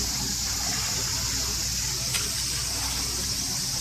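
Steady outdoor ambience: a constant high-pitched insect drone over a low rumble, with one faint click a little past two seconds in.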